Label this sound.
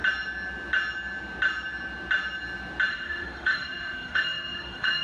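train bell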